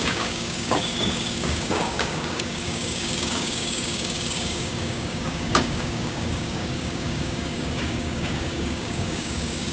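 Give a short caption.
Steady background noise with a few light clicks and knocks.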